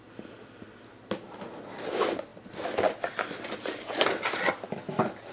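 Packaging being handled while a small cardboard subscription box is unpacked: a sharp click about a second in, then irregular rustling and crinkling.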